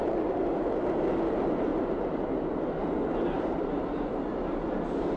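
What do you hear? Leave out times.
A New York City Subway R62A train on the 1 line, loud running and wheel-on-rail rumble in an underground station.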